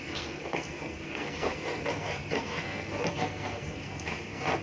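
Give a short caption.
A plastic lotion bottle being handled and turned over in the hands: a scattering of light, irregular clicks and taps with some rubbing.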